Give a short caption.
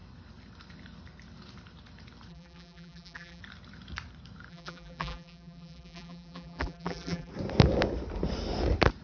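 Shiba Inu chewing a piece of chicken jerky.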